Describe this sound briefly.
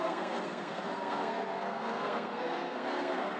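A pack of Classic Hot Rod race cars running hard on an oval short track, several engines at once at different pitches, with a steady, unbroken engine noise.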